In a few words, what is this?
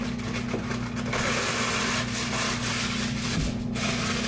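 plastic bag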